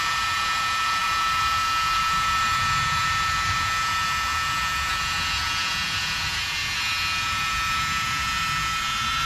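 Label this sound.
air pump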